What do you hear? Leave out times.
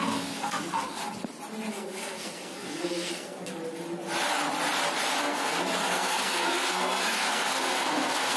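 Long wooden straight-edge scraped across wet wall plaster, a rough rubbing.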